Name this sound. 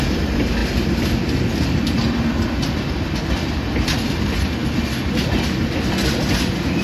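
passenger train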